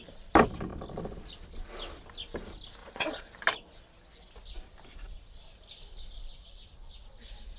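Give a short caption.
Small birds chirping steadily, with sharp metal clunks and clicks from an aluminium Afghan pressure cauldron.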